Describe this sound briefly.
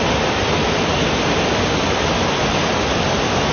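Mountain stream cascading over rocks, a steady rush of water.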